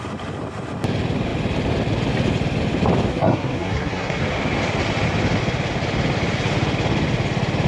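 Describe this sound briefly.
Honda GB350's single-cylinder engine running.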